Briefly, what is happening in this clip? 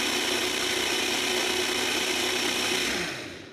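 Ninja single-serve blender blending whole blueberries and milk into a shake, its motor running at a steady pitch.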